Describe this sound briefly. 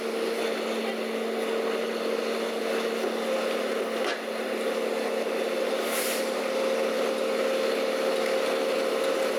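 Leach 2R-II rear-load garbage packer truck running at idle with a steady engine hum. Scattered clunks and scrapes come from demolition debris and a steel can being dumped into its hopper.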